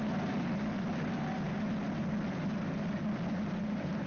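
A large audience applauding, a dense and steady clapping.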